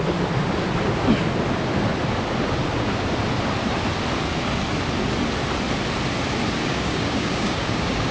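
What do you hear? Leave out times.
Water pouring over a low concrete-and-stone weir and churning in a stream pool: a steady, even rush of falling water.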